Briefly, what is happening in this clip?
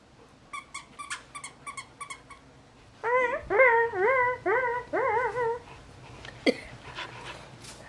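A dog whining: first a few short, high yips.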